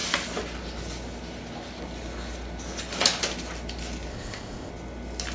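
A few soft taps and rustles of items and papers being handled on a kitchen counter, the loudest about three seconds in and a few more near the end, over a low steady hum.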